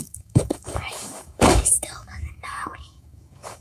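Soft whispering with a few short rustles and knocks close to the microphone, dying away near the end.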